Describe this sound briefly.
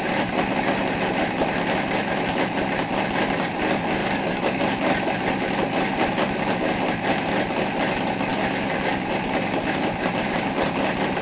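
Seidel 7-70 seven-cylinder 70cc four-stroke glow radial model engine running steadily, its speed unchanging throughout.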